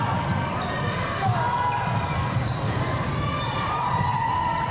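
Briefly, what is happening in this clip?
A basketball being dribbled and bounced on a gym's hardwood floor during a game, under a steady babble of many overlapping voices from players and spectators in the hall.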